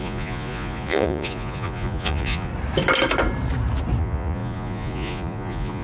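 Metal clinks of a ratchet and 14 mm deep socket on an Isuzu NPR's transmission sensor: one sharp clink about half a second in, then a quick cluster of clinks near four seconds.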